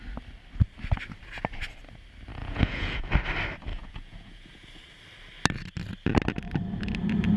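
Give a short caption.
Deck noise on a moving tour boat.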